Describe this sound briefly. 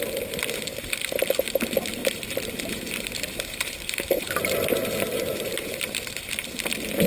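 Underwater ambience.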